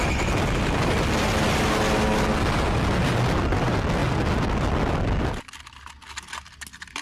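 Loud, steady roar of wind and road noise from a moving vehicle driving alongside a container truck on a highway, cutting off abruptly about five seconds in. After that come faint clicks and rustles of toy boxes being handled in grass.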